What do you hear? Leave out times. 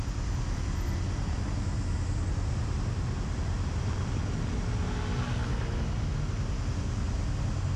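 A motorcycle engine running at low speed while it creeps through stop-and-go city traffic, with the noise of the surrounding cars.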